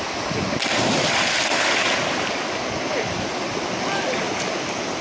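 A child jumping from a high boulder into a deep river pool: one loud splash about half a second in, with spray falling back for about a second and a half, over the steady sound of flowing river water.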